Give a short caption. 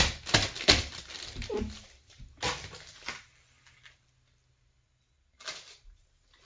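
A thin plastic bag of shelled ginkgo nuts crinkling and rustling as it is handled, filled and twisted shut, with the nuts clicking against each other. The sounds come in irregular bursts.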